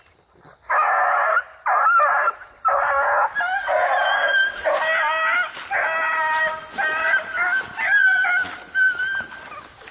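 Several young hounds baying, a run of long pitched howl-like calls that starts about half a second in. From about three and a half seconds in several voices overlap in a chorus, which grows fainter near the end.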